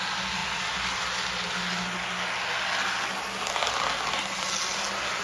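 Repowered brass HO-scale EMD GP7 model locomotive running at full speed around the track: a steady motor hum over an even rolling hiss of the wheels on the rails.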